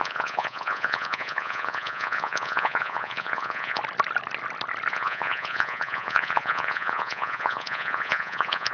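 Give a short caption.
Thin jets of water from a homemade plastic-bottle fountain falling onto wet stones in a plastic tray: a steady splashing made of many small drops.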